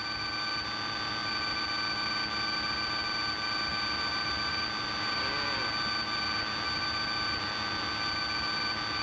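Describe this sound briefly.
Single-engine Piper Cherokee's piston engine and propeller droning steadily in flight, heard from inside the cabin, with a few steady tones over the noise.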